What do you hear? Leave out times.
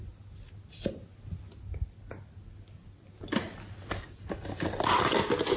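Handling of small plastic containers and items.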